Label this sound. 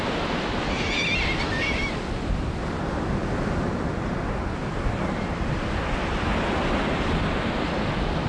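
ocean waves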